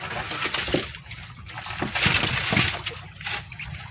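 Water splashing and sloshing at the side of a small fishing boat as a gill net is fed over the gunwale into the sea, in a few short bursts, the busiest about two seconds in.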